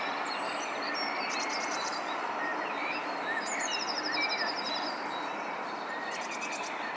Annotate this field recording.
vogelsang, straße, straßenbahn